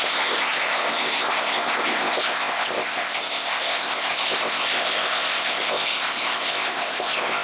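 Steady rushing hiss of seawater moving around the boat, even throughout.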